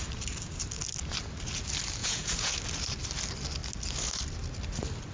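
Close, irregular dry rustling and crackling, of dry leaves and grass being disturbed, with a faint low rumble underneath.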